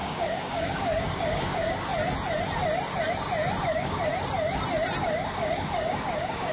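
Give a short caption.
Emergency vehicle siren sounding a fast, steady warble.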